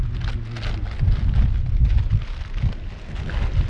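Wind buffeting the microphone in uneven gusts, a rumbling low roar, with light irregular crackling over it.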